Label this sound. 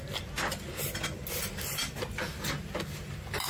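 cutlery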